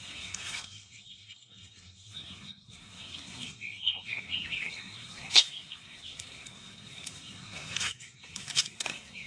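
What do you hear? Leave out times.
Outdoor ambience of chirping calls over a steady high-pitched tone and a low rumble.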